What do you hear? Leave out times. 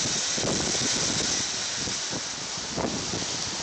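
Heavy thunderstorm rain pouring down in a steady loud hiss, with gusting wind rumbling on the phone's microphone.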